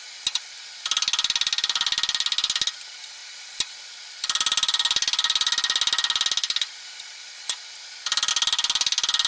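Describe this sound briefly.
Carving gouge pushed by hand along cherry wood, cutting flutes into a citrus reamer.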